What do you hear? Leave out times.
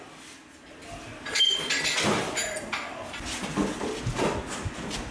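Irregular metallic clanks, knocks and rattles as an engine and transmission hanging by chain and straps from an engine hoist are worked out of the car's engine bay.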